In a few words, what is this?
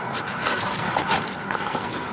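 bubble wrap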